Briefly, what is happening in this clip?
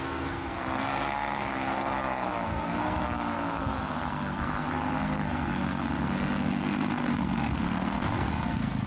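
Paramotor engine and propeller running, its pitch and loudness sliding up and down several times.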